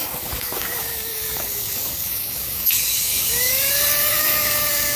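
Refrigerant hissing out of a worn-through air-conditioning hose on a running Yanmar YT347 tractor; the line has rubbed against something and worn down. A sharp click comes about three seconds in, and soon after a steady whine with overtones joins the hiss.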